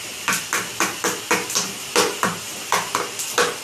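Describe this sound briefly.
Small hammer tapping repeatedly at the plastic cover around a concealed shower diverter set in a tiled wall.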